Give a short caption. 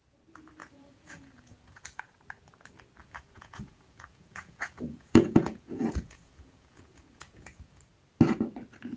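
Hard plastic clicks, snaps and knocks as the clip-together casing of a Sony car cassette player's detachable faceplate is unclipped and handled.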